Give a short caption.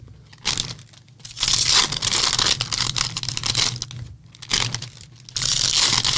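Baseball card pack wrappers being torn open and crinkled by hand, in about half a dozen bursts of rustling with short pauses between.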